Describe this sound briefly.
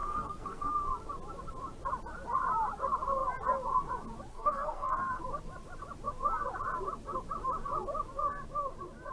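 A flock of birds calling, many short calls overlapping continuously.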